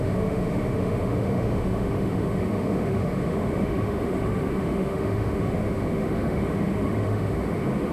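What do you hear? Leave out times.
Steady cockpit noise of a Piper Meridian's single Pratt & Whitney PT6A turboprop engine, propeller and airflow on final approach with gear and full flaps down.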